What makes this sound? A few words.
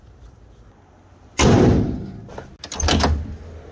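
car door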